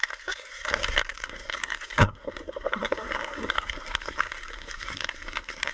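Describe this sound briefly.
Underwater sound: a dense, constant crackle of fine clicks over a water hiss.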